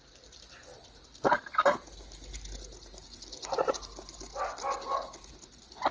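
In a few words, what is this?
goose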